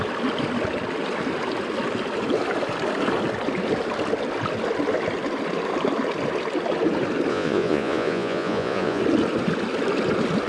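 Shallow stream water rushing and splashing over logs, a steady rushing noise.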